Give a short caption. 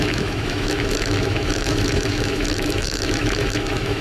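Bicycle tyres rolling and crunching over a loose gravel track, with the bike rattling and wind buffeting the microphone.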